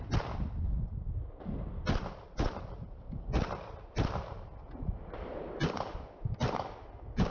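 Nine shots from a Glock 34 9mm pistol fired rapidly at targets, mostly in quick pairs about half a second apart, with short gaps between the pairs.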